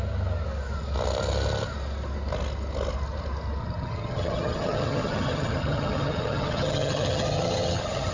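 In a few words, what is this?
tank engine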